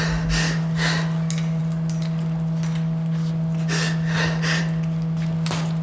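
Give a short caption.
Boxing-glove punches landing on a heavy punching bag.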